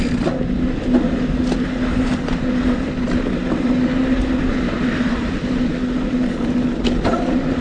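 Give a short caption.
Santa Cruz 5010 mountain bike rolling along dusty dirt singletrack: steady tyre and rattle noise with a constant hum, and a few knocks over bumps.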